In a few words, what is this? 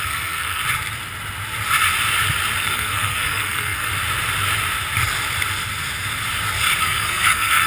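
wind noise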